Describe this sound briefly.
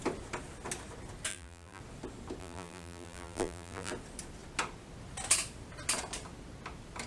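Irregular plastic clicks and knocks as the casing of a Samsung split air conditioner's indoor unit is handled and taken apart by hand.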